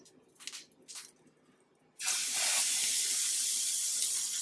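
Raw ground-beef patty set down on a hot griddle in bacon grease, starting a loud, steady sizzle about two seconds in that slowly fades. A few faint clicks come before it.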